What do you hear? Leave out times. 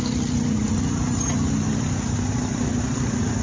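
Street traffic.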